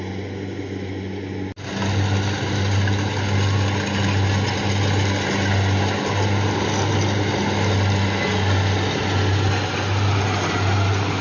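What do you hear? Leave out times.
Kubota DC-70 combine harvester's diesel engine running steadily under load as it cuts rice.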